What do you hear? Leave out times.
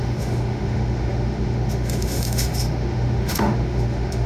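Kitchen knife cutting small onions on a wooden cutting board: scattered sharp taps of the blade on the board.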